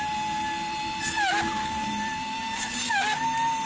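Small 12-volt DC motor of a 3D-printed mini drill press running with a steady whine. Three times, about a second and a half apart, its pitch sags briefly and a short grinding hiss sounds as the bit is pushed through a copper PCB, the motor slowing under the load.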